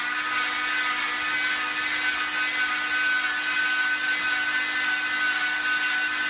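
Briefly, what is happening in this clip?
Oscillating cast saw's electric motor running with a steady high whine as it cuts through an arm cast.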